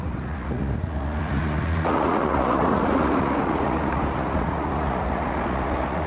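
Street ambience with a steady low vehicle engine hum and road noise. About two seconds in, a louder rush of noise swells up suddenly and fades over the next two seconds.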